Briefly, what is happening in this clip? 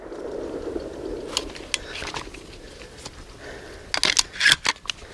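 Sharp metallic clacks and clicks from handling a Remington 870 20-gauge pump-action shotgun.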